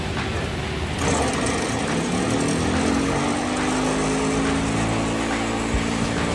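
Sterling SH30T excavator-mounted vibratory pile hammer driving a steel sheet pile into the ground: a steady mechanical drone that grows louder about a second in, its pitch sagging slightly.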